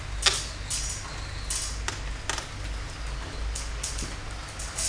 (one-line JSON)
{"title": "yard window - winter night, rain", "date": "2013-12-27 00:10:00", "latitude": "46.56", "longitude": "15.65", "altitude": "285", "timezone": "Europe/Ljubljana"}